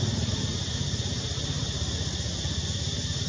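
Steady outdoor background noise: a continuous high hiss over a low rumble, with no distinct event standing out.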